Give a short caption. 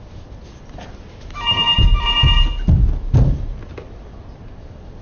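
Telephone ringing.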